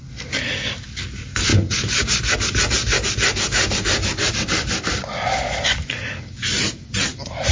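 A wad of paper towel rubbed quickly back and forth along a truck's painted steel door, wiping petroleum jelly off fresh spray paint. It is a fast, even run of rubbing strokes, several a second, that turns into a few looser rubs later on, with a thump as the rubbing starts and another near the end.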